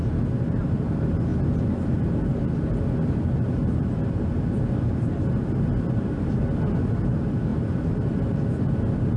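Steady cabin noise of a Boeing 737-700 in flight, heard from a window seat over the wing: the CFM56 turbofan engines and the rush of air over the fuselage blend into an even, low-pitched drone with a few faint steady tones above it.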